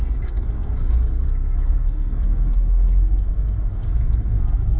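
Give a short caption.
Car driving along the road: a steady low rumble of engine and tyres.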